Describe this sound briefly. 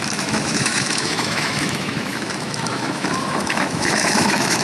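Remote-controlled utility cart on wheelchair drive motors rolling over the ground.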